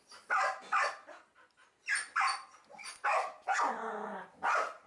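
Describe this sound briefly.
A dog barking over and over in quick bursts.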